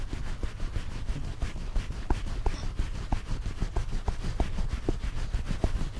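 Fingers rubbing briskly up and down over the ears in a fast, even rhythm of several strokes a second, with small ticks mixed in.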